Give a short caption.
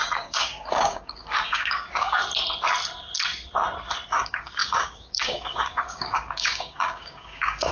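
Two people eating rice and curry by hand: chewing and mouth sounds, with the wet sounds of fingers mixing rice. These come as a dense, irregular run of short clicks.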